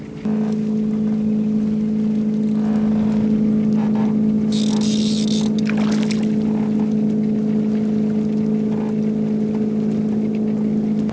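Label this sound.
boat motor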